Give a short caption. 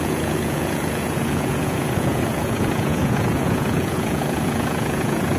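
Steady rotor noise from the rotorcraft filming overhead: an even hum with a few steady whining tones, running without a break.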